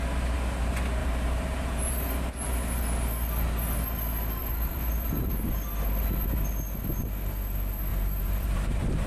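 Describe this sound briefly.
Steady running noise of a moving road vehicle: an engine rumble with tyres on a wet concrete road.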